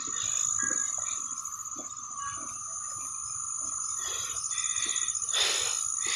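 Steady, high-pitched insect drone with a fast fine pulsing, and two short breathy bursts near the end.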